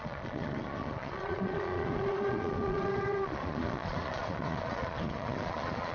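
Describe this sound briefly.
LMS Black 5 steam locomotive working a passenger train.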